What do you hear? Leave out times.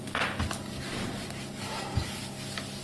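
Kitchen handling sounds while methi paratha dough is rolled out.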